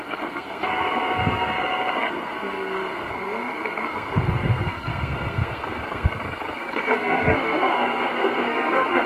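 Tecsun PL-450 portable radio being tuned in steps down the medium-wave band, its speaker giving out static and hiss. A cluster of steady heterodyne whistles sounds for about a second and a half early on. Near the end, a weak distant station's speech comes through the noise.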